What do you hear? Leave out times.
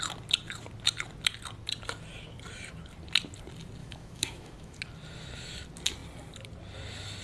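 Close-miked crunching and chewing of crispy fried chicken coating dipped in raw chili sambal, with many irregular sharp crisp crunches, over a faint steady low hum.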